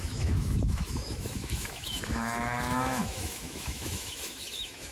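Cattle mooing: one steady, level-pitched moo about a second long, a little less than halfway through.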